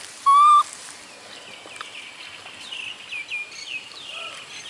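A single short, clear whistled animal call about half a second in, followed by a run of faint, quick, downward-sliding chirps.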